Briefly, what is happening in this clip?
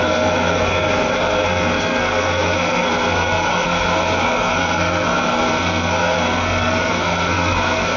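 Industrial dough mixer running, its hook turning through flour and water in a stainless-steel bowl: a steady mechanical hum with a slow, regular throb.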